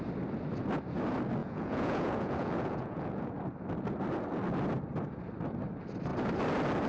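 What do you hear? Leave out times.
Heavy wind buffeting on the microphone of a camera riding on a moving e-scooter.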